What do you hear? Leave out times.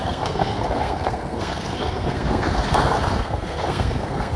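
Wind buffeting the microphone, with choppy waves slapping and splashing against the bow of a Hobie Outback kayak as it pushes through rough water; the splashing swells and fades several times.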